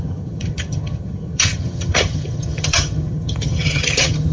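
Small sharp clicks and taps of hand-handled carburettor parts and a clear plastic parts box on a concrete floor, three distinct clicks through the middle, then a brief scratchy rustle of the box near the end.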